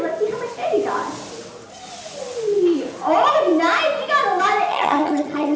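Excited children's voices calling out over one another, loudest and densest in the second half, with one voice gliding down in pitch a little before the middle.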